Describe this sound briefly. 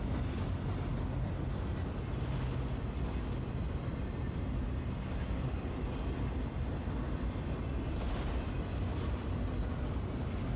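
Freight train of autorack cars rolling past: a steady rumble and rattle of steel wheels on rail, with a few sharp clicks here and there.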